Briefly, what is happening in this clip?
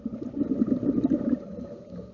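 Scuba diver breathing through a regulator underwater.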